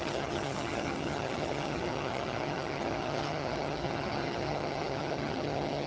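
Ocean surf breaking on a sandy beach: a steady, unbroken rush of noise with no single wave crash standing out.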